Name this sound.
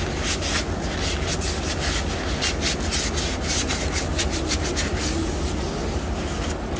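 rubbing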